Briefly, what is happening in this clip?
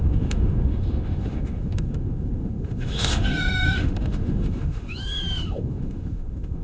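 Wind buffeting the microphone of a harness-mounted camera in paraglider flight: a steady low rush.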